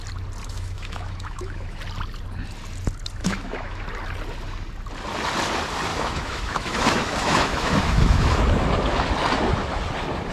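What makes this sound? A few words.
kayak paddling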